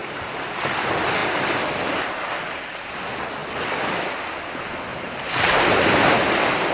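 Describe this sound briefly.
Sea waves breaking and washing up a sandy beach.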